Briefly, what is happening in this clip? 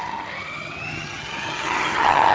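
A 1/10-scale radio-controlled buggy's motor revving up and down over and over as it is driven, its pitch rising and falling with the throttle, with a few louder, noisier surges along the way.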